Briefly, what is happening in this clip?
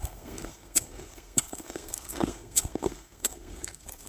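Close-miked chewing of Chinese loess clay mixed with paste: a dense, irregular run of sharp crunches and clicks as the clay is bitten and ground between the teeth.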